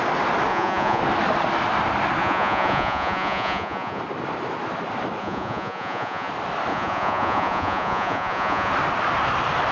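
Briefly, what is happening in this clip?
Steady motorway traffic noise: tyres and engines of lorries, vans and cars running past below.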